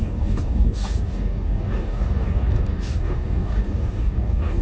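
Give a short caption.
Steady low road rumble inside a moving car's cabin.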